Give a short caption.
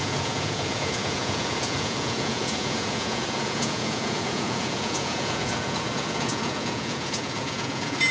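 Bell of a CC 201 diesel-electric locomotive ringing.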